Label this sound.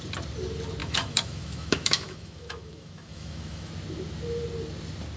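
hand tools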